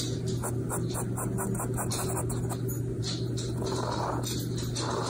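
Felt-tip marker scratching on lined paper in quick short hatching strokes, thinning to a few longer strokes in the second half. A faint steady hum runs underneath.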